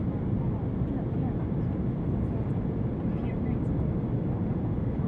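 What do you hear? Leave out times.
Steady low drone of an Airbus A330-300 airliner's engines and airflow heard inside the passenger cabin during the approach to landing, unchanging throughout.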